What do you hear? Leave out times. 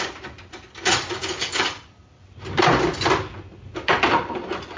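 Cutlery and kitchen utensils clattering as a kitchen drawer is rummaged through for a fork and knife: a run of irregular clinks and rattles with a couple of brief pauses.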